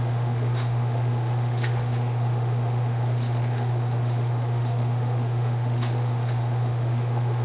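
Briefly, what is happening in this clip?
Close-up eating sounds of king crab: wet chewing and lip smacks with scattered sharp clicks from handling the crab and its shell.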